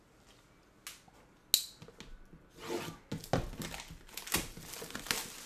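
Clear plastic shrink-wrap being torn open and peeled off a trading-card box, crackling and crinkling. A sharp click comes about one and a half seconds in, and the crinkling starts about a second later and keeps going.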